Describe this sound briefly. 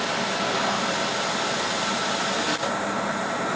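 Steady whirring hum of a 50 W fiber laser marking machine running while it engraves a stainless steel plate.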